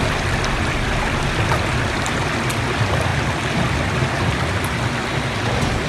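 Shallow creek running over rocks, a steady rush of water, with a few faint clicks.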